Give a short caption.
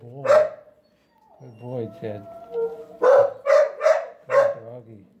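Shelter dogs barking in repeated bouts.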